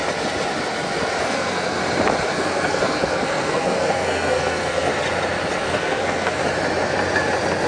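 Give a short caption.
Crawler bulldozer working: its diesel engine runs steadily under load over a continuous clanking rattle from the steel tracks.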